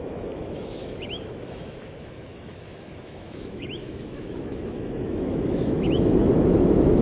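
A bird calling again and again, one short high call about every two and a half seconds, four times in all. Under it runs a low rushing outdoor noise that grows louder from about four and a half seconds in.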